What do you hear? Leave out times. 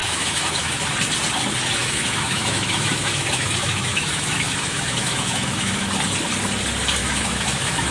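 Steady rush of running water, even and unbroken.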